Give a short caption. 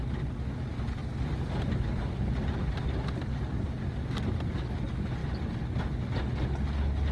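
Car engine and tyres on a gravel road heard from inside the cabin.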